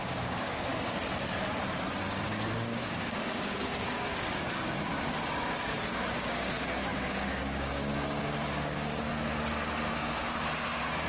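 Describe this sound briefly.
Heritage electric tram running along street track toward and past, a steady rumble with a low motor hum that shifts in pitch.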